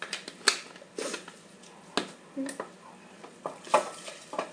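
Kitchen utensils clinking and knocking against a cooking pot and dishes: about eight sharp, irregular knocks.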